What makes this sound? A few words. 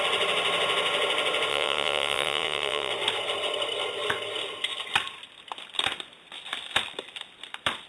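wood chipper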